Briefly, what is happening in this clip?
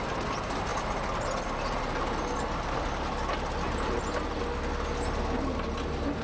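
Narrow-gauge 'Planet' diesel locomotive's engine running steadily.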